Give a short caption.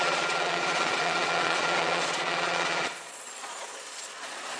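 Automatic weighing and bag-sealing packing machinery running.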